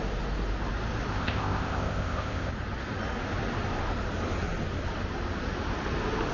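City street traffic: vehicles passing with a steady low engine rumble under a constant wash of road noise.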